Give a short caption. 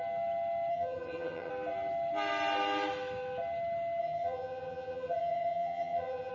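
Railway level-crossing warning siren sounding as the crossing closes for a train.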